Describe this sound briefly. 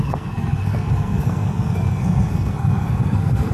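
A rice combine harvester's engine running steadily, a low even drone.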